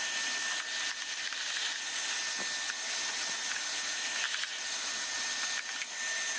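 Vacuum cleaner running with a hose and brush nozzle, sucking debris out of a robot vacuum's dirt bin compartment: a steady rush of air under a high motor whine. Near the end it is switched off and the whine falls away as the motor winds down.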